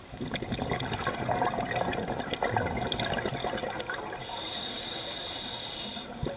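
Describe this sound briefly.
Scuba diver breathing through a regulator underwater.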